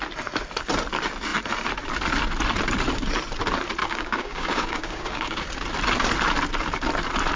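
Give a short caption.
Mountain bike being ridden over a snowy trail.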